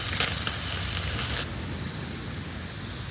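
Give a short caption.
Meat and sausages sizzling and crackling on a camp grill, with small pops throughout.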